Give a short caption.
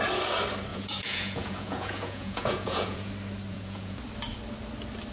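Small objects being handled on a workbench, likely multimeter test leads being picked up.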